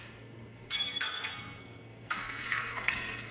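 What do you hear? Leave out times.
Steel epee blades clashing and scraping together in irregular bursts of clinks, some with a brief metallic ring.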